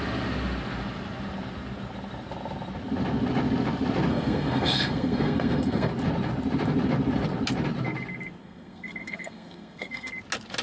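Car engine running at idle, then shut off with a click about seven and a half seconds in. A warning chime then beeps repeatedly, with a few clicks and knocks.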